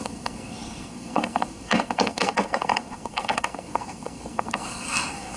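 A quick run of light clicks and taps, starting about one and a half seconds in and lasting a couple of seconds: small plastic toy figures being handled by hand and knocked against the table.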